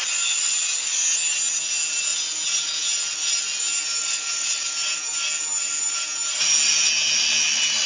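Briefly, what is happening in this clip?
A 4.5-inch Milwaukee angle grinder running under load, its abrasive wheel grinding metal samples for a spark test: a steady, high-pitched grinding noise.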